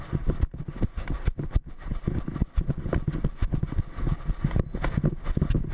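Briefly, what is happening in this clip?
Handling noise from a camera strapped to a walking animal's harness: irregular knocks, clicks and scraping over a low rumble as the camera jostles against the harness and the animal's body.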